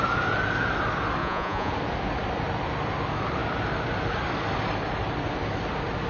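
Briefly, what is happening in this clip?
Cars of a motorcade running past with a steady rumble.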